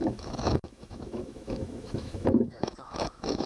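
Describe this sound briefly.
Close handling noise as parts are worked by hand: irregular clicks and knocks with scraping and rubbing.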